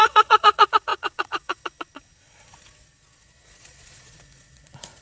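A man laughing in a high-pitched giggle, a quick run of about nine 'hee' pulses a second that fades out over about two seconds. After it come faint rustles and a light tap in dry leaf litter.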